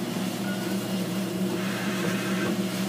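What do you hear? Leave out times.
Hemodialysis machine running with a steady low hum, its blood pump turning while the venous drip chamber fills with saline. A few faint clicks are heard along the way.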